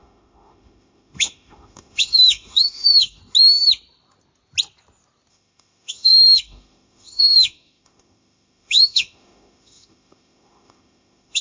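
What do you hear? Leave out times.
A sheepdog handler's whistle commands: a run of high whistle notes, short sharp blasts mixed with longer held notes that rise or fall, directing the herding dog around the sheep.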